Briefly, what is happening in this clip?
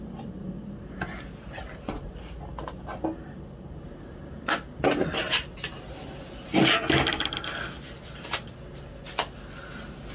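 Light scrapes, taps and clicks of a plastic card working car body filler on a small plastic tray and onto a painted metal clock dial. A few sharp clicks.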